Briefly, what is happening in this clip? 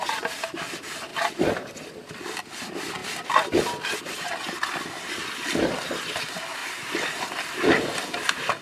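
Hand rubbing and scraping around the inside of a shallow metal bowl with a gritty wet mixture: a continuous scratchy rub in uneven strokes.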